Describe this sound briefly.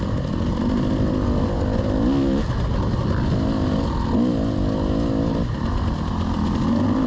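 Dirt bike engine worked hard through trail riding, its pitch repeatedly climbing under throttle and dropping as it shifts or backs off, over a steady rush of wind and ground noise.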